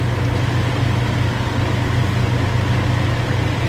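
Steady low hum with a faint even hiss from an electric fan running in a small room.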